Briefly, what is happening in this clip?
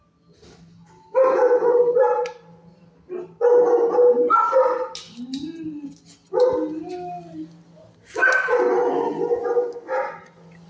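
A dog barking in a kennel, in about ten loud bouts of barks with short pauses between them, over a faint steady low hum.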